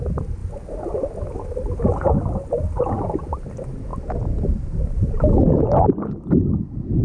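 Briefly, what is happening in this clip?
Muffled underwater sound through a submerged GoPro Hero 5's microphone: irregular rumbling and gurgling of sea water moving around the camera.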